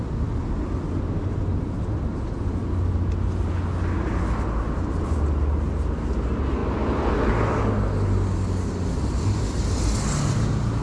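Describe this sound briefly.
Busy city street.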